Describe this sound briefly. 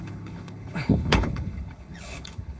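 Truck engine idling steadily.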